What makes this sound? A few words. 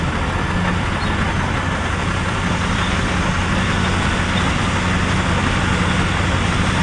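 diesel engine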